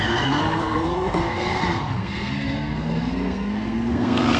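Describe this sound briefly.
Inside the cabin of an MKV Toyota Supra.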